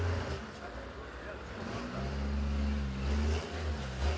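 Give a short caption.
Large school-bus engines running and revving in uneven surges as the derby buses manoeuvre. A background of voices runs under the engines.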